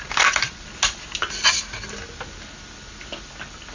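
A person taking a sip of water: a few short knocks and sipping noises from the drink being handled in the first two seconds, then faint room tone.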